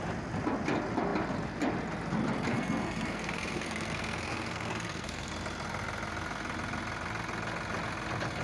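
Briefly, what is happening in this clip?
Sonalika DI-35 RX diesel tractor engine running as it pulls a trailer laden with mud across rough field ground, with the trailer's rattle and crunching under the wheels over a steady engine drone.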